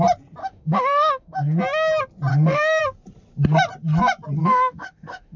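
Hand-blown short-reed goose calls honking and clucking: quick two-note honks about three a second, with three longer drawn honks about a second apart in the middle, then quick honks again. A single sharp click comes just before the second run of honks.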